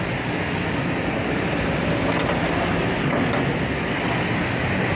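Two short clunks about a second apart over a steady background hum, as the hood of a Toyota Prius is being released for opening.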